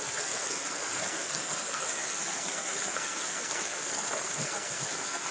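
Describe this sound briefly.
River rapids rushing over rocks: a steady, even rush of white water.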